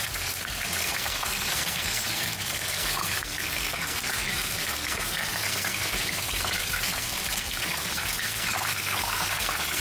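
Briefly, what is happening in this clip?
Battered shrimp deep-frying in hot oil: a steady sizzle with fine crackling throughout.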